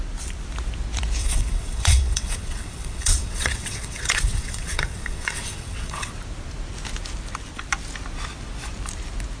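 Sharp clicks and light taps of small model-locomotive body parts being handled and pressed together by hand. The two loudest come about one and a half and two and a half seconds in, followed by a few softer ones.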